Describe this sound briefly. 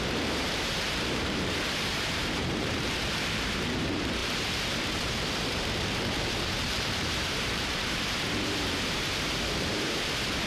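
Heavy freefall wind buffeting a helmet camera's microphone during a skydive: a loud, steady rush and rumble.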